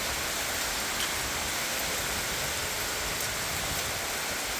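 Steady rain falling on wet stonework.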